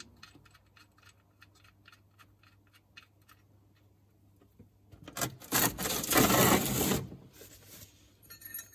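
Light metallic ticks as a sump plug is threaded in by hand, then a loud jangle and clatter of metal tools lasting about two seconds, then a few light clicks near the end.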